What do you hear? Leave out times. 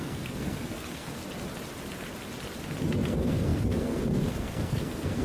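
Steady rain falling on a house roof.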